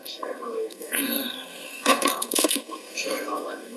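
A quick cluster of hard knocks and clinks about two seconds in, lasting under a second, as a drinking glass is set down on a hard surface.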